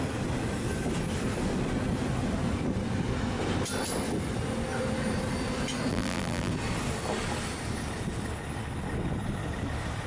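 Double-stack intermodal freight train's last well cars rolling past on steel wheels, a loud steady rumble and clatter with some wheel squeal. The higher part of the noise drops away in the last few seconds as the train recedes.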